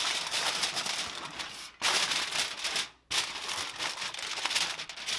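Aluminium foil crinkling and crackling as it is pressed and crimped over a glass baking dish, in three long stretches broken by a brief pause about two seconds in and another about three seconds in.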